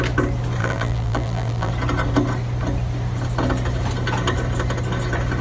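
Light, irregular clicking and scratching from pet mice moving about in plastic habitat tubes and bedding, some clicks coming in quick runs, over a steady low hum.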